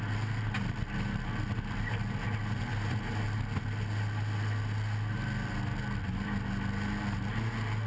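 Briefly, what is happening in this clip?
Racing stock car's 1300 cc engine running hard under load, heard from inside the stripped cabin, holding a steady pitch for most of the time.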